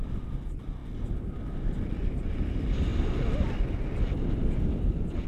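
Airflow of paraglider flight buffeting a body-mounted action camera's microphone: a loud, steady, low rumbling rush of wind noise.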